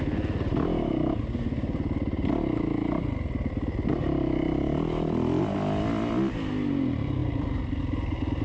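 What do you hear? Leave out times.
Dirt bike engine under hard riding, revving up and dropping back over and over as the rider gets on and off the throttle, with knocks and rattles from the bike over rough ground.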